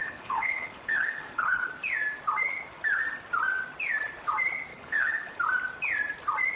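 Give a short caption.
Female straw-headed bulbul calling in a long unbroken rapid run ("ropel").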